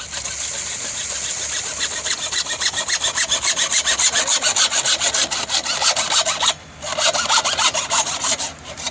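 Hacksaw cutting through a slotted black plastic drainage pipe with quick back-and-forth strokes, stopping briefly about seven seconds in and then carrying on.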